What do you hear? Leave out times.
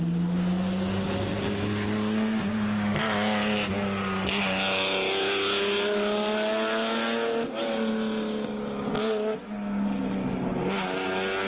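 1960 Ferrari 250 GT SWB's three-litre V12 driven hard. The engine note climbs through the revs and drops back at each gear change, over and over.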